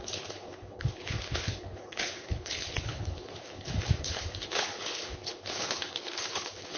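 Thin clear plastic packet crinkling and rustling as it is handled and opened, in a dense run of irregular crackles and clicks with a few soft bumps.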